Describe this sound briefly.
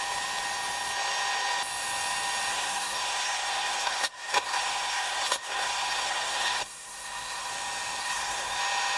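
Power tool spinning a wire wheel to brush steel subframe parts clean before welding. It gives a steady whine with a scratchy hiss that comes and goes as the wheel bears on the metal.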